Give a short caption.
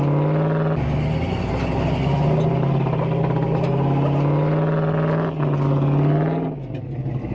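Vehicle engines labouring at low speed under load while towing up a steep rock climb. The revs rise and fall unevenly as the vehicles crawl and strain.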